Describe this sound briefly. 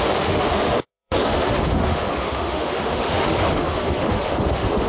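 Hurricane wind and heavy rain blowing against the microphone.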